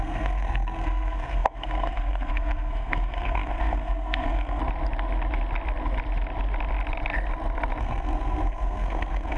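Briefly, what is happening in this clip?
Steady rolling rumble of mountain bike tyres on a gravel path, heard from the moving bike.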